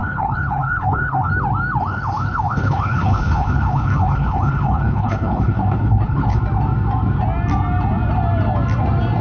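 A siren in a fast yelp, its pitch sweeping up and down about three to four times a second, over the engines of a line of motorcycles riding past. A second, steadier tone joins near the end.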